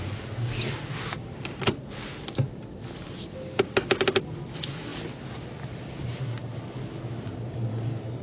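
Handbrake lever of a 2017 Volkswagen Polo being pulled, its ratchet giving a quick run of sharp clicks about three and a half seconds in. A few separate knocks come earlier, over steady background hall noise.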